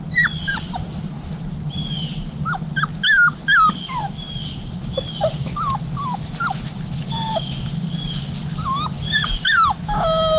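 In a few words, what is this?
puppy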